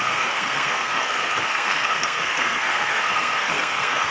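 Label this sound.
rain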